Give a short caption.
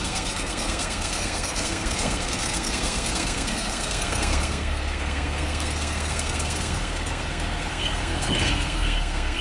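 Diesel engines of heavy construction machines running steadily.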